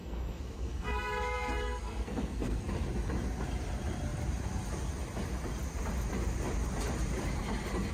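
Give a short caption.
A 1 train of R62A subway cars approaching and running past on elevated track.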